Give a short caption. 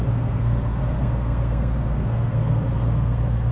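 Steady running rumble inside the cabin of a 455-series electric train, with a faint constant hum, as it runs into a station.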